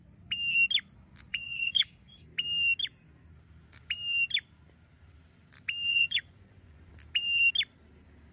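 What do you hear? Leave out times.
Ashy tailorbird calling over and over.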